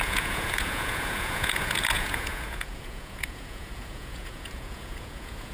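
Water sloshing around a waterproof camera held at the surface, with a few sharp clicks, then dropping suddenly about two and a half seconds in to a faint steady wash of small waves.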